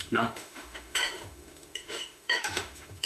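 Metal cutlery clinking and scraping on plates while eating: a spoon and a fork knocking against the dishes in several sharp clicks.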